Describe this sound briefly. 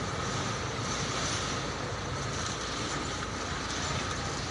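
Heavy diesel truck engine running close by, from a Hino 500 tractor unit.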